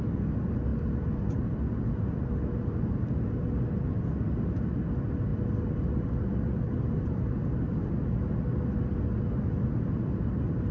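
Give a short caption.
Boeing 737 MAX 8 in flight, heard from inside the cabin: the steady, deep rumble of its CFM LEAP-1B jet engines and the rush of air over the fuselage, with a constant mid-pitched hum running through it.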